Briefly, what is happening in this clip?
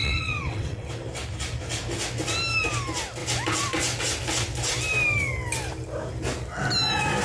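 Four-week-old Siamese kittens mewing over and over, each a short high-pitched cry that rises and falls, more than a dozen in all.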